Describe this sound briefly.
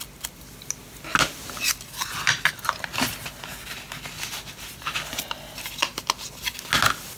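Craft supplies being handled on a table: scattered light clicks and paper rustle, with a few sharper clacks of plastic items being picked up and set down.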